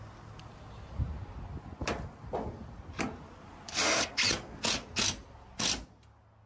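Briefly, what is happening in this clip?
Cordless drill driving a screw into a tin roofing sheet: a few clicks.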